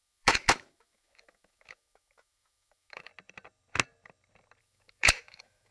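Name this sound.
gunshot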